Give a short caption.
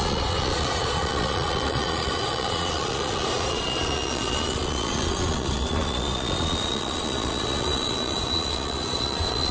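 Three small turbojet engines running together: a loud rushing roar with several high-pitched turbine whines at different pitches, slowly rising as the engines settle after start-up.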